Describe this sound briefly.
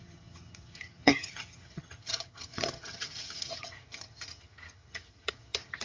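Hands working a ball of dough over a floured steel bowl.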